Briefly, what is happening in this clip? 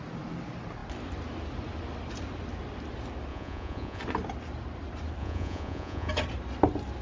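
Gloved hands and a hand trowel digging through potting soil in a plastic planter, with scattered scrapes and knocks.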